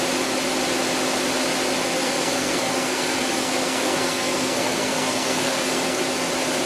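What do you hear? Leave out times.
Steady whirring drone of an electric motor moving air, with a constant hum running through it.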